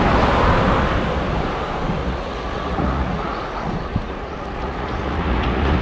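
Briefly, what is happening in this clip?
Road traffic passing a moving bicycle, heard as a rushing noise that swells and fades several times as cars go by, with wind on the action camera's microphone.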